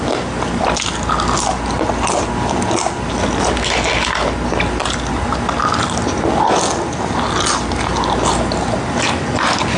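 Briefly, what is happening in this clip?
McDonald's Twister fries, seasoned curly fries, being bitten and chewed close to a clip-on microphone: a run of irregular crisp crunches and mouth chewing sounds.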